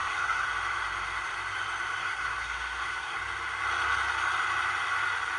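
Recorded SNCF BB 66000 diesel locomotive engine sound running steadily, played by a model locomotive's sound decoder through a small ESU SugarCube 15x11 speaker (6 mm thick), which carries mostly the upper-middle part of the engine sound. It gets a little louder about three and a half seconds in.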